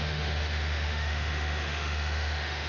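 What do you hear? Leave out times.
Paramotor engine and propeller running at cruising power in flight, heard close up from the pilot's harness, with the engine's pitch stepping up and down several times as the throttle changes. Wind rushes over the microphone.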